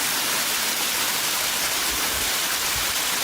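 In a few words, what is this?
stream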